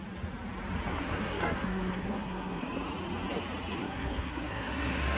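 A car driving past on the road, its engine and tyre noise growing steadily louder to a peak near the end.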